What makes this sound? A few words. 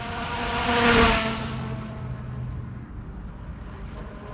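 electric bike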